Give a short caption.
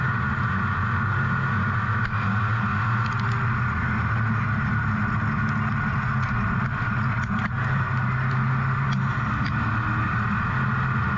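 Dirt-track super truck's engine heard from inside the cab at racing speed. It runs hard and loud, its pitch easing and picking up a little as the throttle comes off and back on through the turns.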